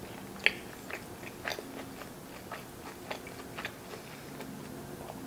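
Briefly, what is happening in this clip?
Close-miked chewing of a bite of burger with onion rings and barbecue sauce: soft wet mouth sounds with scattered short crunches and clicks.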